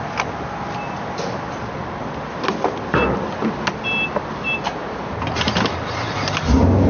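Fuel pump dispenser beeping in short high tones several times as it takes a card, over steady outdoor background noise, with scattered clicks from handling the card and the nozzle. A low hum sets in near the end.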